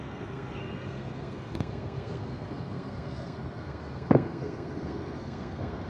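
Steady hum of city traffic heard from high above the street, with a small click midway and one loud, sharp bang about four seconds in that rings briefly.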